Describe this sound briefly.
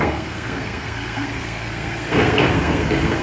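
Firewood processing machinery running: a rotating drum firewood tumbler churning split logs, with wood knocking and clattering continuously as pieces tumble and drop out onto the pile.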